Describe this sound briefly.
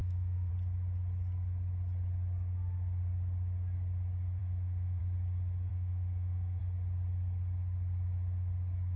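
Diesel locomotive idling at a standstill: a steady low drone that holds the same level throughout.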